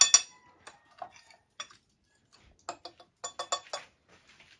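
A spoon clinking against a bowl as fish pieces are stirred through a flour and spice seasoning. A quick run of ringing clinks at the start, a few scattered light taps, then another run of clinks about three to four seconds in.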